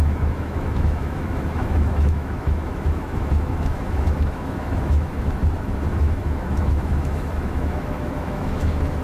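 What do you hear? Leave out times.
Steady road and tyre rumble inside the cabin of a moving electric Jaguar I-Pace, deep and low with no engine note.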